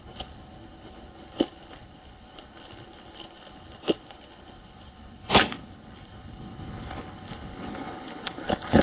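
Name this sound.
gunshot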